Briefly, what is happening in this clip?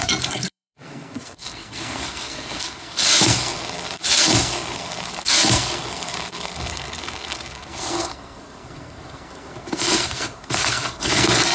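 Hands squeezing and kneading a large mass of glossy slime, with wet squelches and many small sticky pops and crackles.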